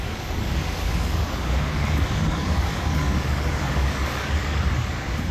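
Outdoor urban street ambience: a steady low rumble with a faint hiss above it.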